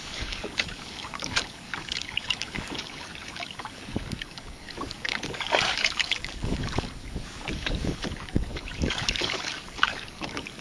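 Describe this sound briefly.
Water splashing and lapping at the side of a kayak, with gusts of wind on the microphone and scattered small knocks and clicks.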